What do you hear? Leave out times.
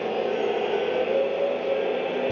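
Hydraulic pump of a Huina (Kabolite) K970 1/14 scale RC excavator running continuously: a steady whine whose pitch dips and rises as the boom, arm and bucket are worked.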